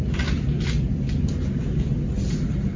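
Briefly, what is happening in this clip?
Soft paper rustles and light scrapes, a few scattered short ones, as a paper archival four-flap envelope is folded and creased around a glass plate negative, over a steady low room hum.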